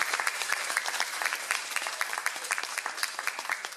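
Audience applauding: many hands clapping densely and without pause.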